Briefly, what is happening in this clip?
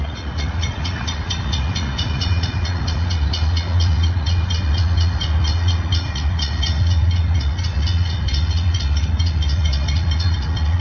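Approaching Florida East Coast Railway freight train rumbling low and steadily, growing louder as it nears.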